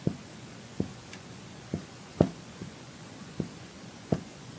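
Dry-erase marker writing on a whiteboard: faint, short strokes and taps of the tip, irregularly spaced at about one or two a second.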